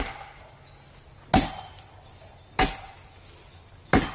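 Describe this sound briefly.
Axe blows chopping into the trunk of a standing pine tree.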